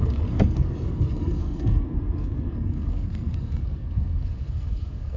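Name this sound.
car interior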